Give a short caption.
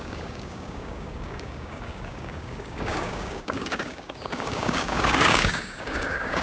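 Mountain bike ridden fast on a dirt trail: Kenda Hellkat Pro tyres rushing and skidding through loose dirt, with loud bursts of noise as the bike tears past and drifts through the turns, and a steadier rolling rush in between.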